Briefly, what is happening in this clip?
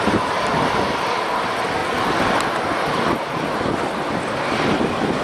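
Airbus A321 airliner's jet engines on the landing roll, a steady rush of noise with a whine that slowly falls in pitch as the aircraft slows. Gusts of wind buffet the microphone.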